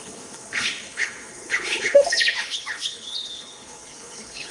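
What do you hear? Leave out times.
Caciques calling.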